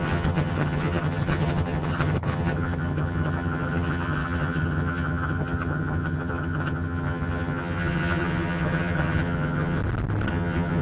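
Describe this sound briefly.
Wind rushing over the microphone of a camera riding on a moving motorcycle, with the motorcycle engines running underneath.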